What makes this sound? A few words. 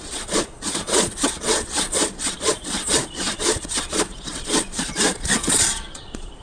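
hand saw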